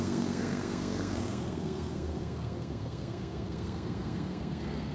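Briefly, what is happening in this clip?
A pack of Animal-class quarter midget race cars, small single-cylinder Briggs & Stratton Animal engines, running at racing speed together as a loud, dense buzz.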